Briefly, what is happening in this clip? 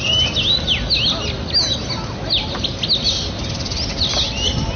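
Many small birds chirping together: short, rapid, high-pitched calls overlapping without a break, over a low, steady background noise.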